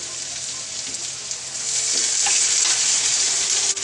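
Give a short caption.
Tofu and mixed vegetables sizzling in a hot wok while a spatula stirs and tosses them.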